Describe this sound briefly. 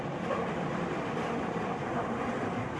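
Toei Mita Line 6500 series train running, heard from inside its front car.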